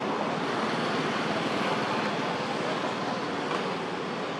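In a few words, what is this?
insects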